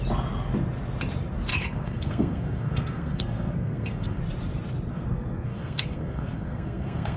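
A few light metallic clicks and taps as wheel bolts are set by hand through a brake rotor into the wheel hub, over short, high bird chirps.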